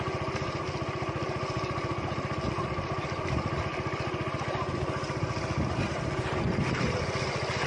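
A steady motor-like drone with a fine, even pulse, and splashing from feet running through shallow water that gets louder near the end.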